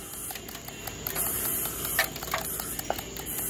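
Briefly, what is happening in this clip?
Ice pick chipping a hand-held block of clear ice: a run of quick, irregular sharp taps and cracks.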